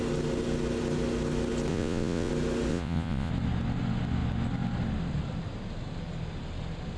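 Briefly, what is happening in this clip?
Onboard a Class 165 diesel multiple unit: the underfloor diesel engine drones under power.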